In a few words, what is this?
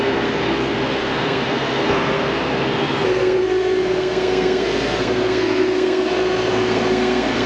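machine hum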